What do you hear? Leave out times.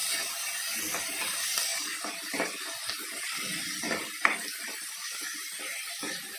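Cut tomatoes hitting hot oil in a wok of frying onions.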